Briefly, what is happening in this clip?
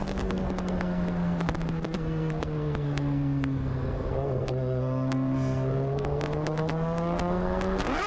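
Kawasaki ZX-6R inline-four engine running under way, heard from the rider's seat.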